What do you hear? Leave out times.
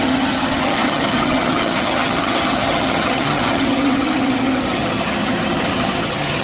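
Lift truck running, a steady engine noise with a humming tone that shifts up and down in pitch several times.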